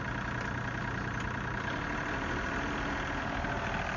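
Isuzu 3KR2 three-cylinder diesel in an IHI 35GX-3 mini excavator, running steadily with the throttle raised a little off idle and getting slightly louder near the end. The seller calls it extremely smooth and solid, with no blow-by at all, and takes this as the sign of a healthy engine.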